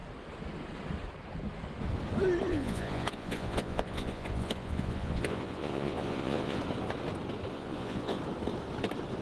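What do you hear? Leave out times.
Wind buffeting the microphone and water rushing along a sailboat's hull under sail.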